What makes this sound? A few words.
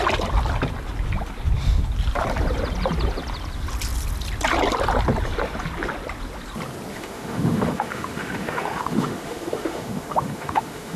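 canoe paddle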